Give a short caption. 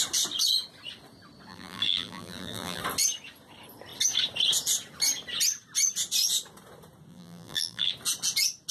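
Small cage birds in an aviary chirping in quick, high-pitched bouts, many notes in fast succession.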